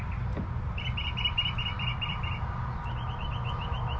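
A small bird calling in two quick runs of short, high chirps, the first about a second in and the second near the end, over a steady low background rumble.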